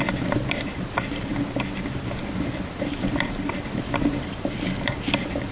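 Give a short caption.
Footsteps crunching through dry fallen leaves on a woodland trail, a steady walking pace with irregular crackles and snaps.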